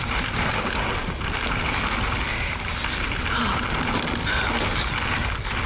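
Mountain bike descending a rough trail at speed: the bike rattles and clatters with many quick knocks, over a steady low rumble of tyres and wind on the microphone. The rattle is loud enough that the bike sounds like it's gonna break.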